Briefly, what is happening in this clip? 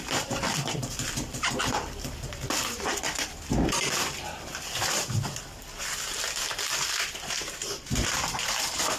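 Irregular crinkling and crackling of a plastic meat tray and its wrapping as frozen meat is pulled out and handled, with a few soft knocks.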